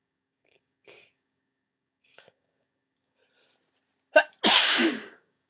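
A person with a heavy cold sneezing once, hard. A few faint breaths lead up to it, then about four seconds in comes a sharp catch and a loud, snotty burst lasting under a second.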